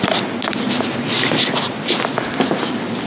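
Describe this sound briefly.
Irregular light clicks and taps from a phone being handled and carried while walking across a wooden deck.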